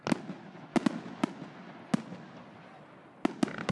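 Aerial fireworks bursting: about ten sharp bangs at uneven intervals, several in quick succession near the end.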